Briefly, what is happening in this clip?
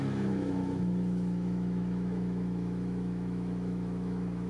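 Car driving.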